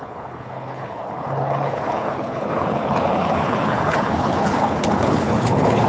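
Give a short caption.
Mercedes GLC SUV driving fast on a loose gravel track, its tyres crunching and scattering stones over a low engine note.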